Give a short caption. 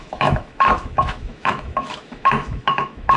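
Pestle pounding salad in a mortar.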